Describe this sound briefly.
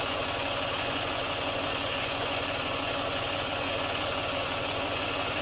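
John Deere tractor's diesel engine idling steadily, with an even, fast pulsing beat.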